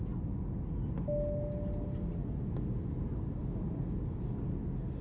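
Steady low rumble and rush of a jet airliner in flight, heard from inside the cabin. A single short tone sounds about a second in.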